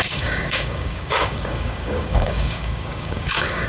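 A few brief crinkles and taps of a cardstock sticker pack in its plastic sleeve being handled, about a second in and again near the end, with quiet between.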